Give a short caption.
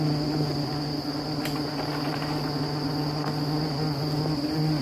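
Yellow-legged hornets (ong chân vàng) buzzing around their disturbed nest in a steady low drone, over a steady high trill of forest insects. A few sharp twig snaps come through as the branches are handled.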